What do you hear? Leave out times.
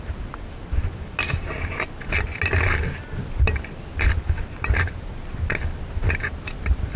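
Irregular clicks, scrapes and rustles of a handheld camera being moved while walking, with low thumps of wind on the microphone.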